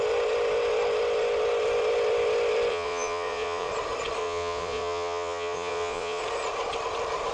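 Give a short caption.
Toy RC dump trucks running.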